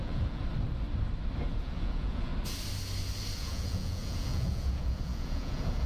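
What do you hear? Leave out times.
Running sound inside the motor car of a JR West 103-series electric train: a steady, loud low rumble of wheels and traction motors on the rails.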